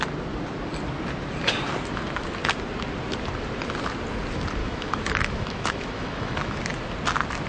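Steady rush of shallow creek water running over a riffle, with scattered footsteps and small clicks on the stony bank.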